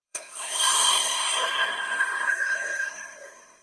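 A heat gun's fan and heater running with a 4000 W pure sine wave inverter under heavy load, drawing well over 100 amps from a 12 V LiFePO4 battery. It is a whine of several steady high tones over a hiss that starts suddenly and fades away near the end.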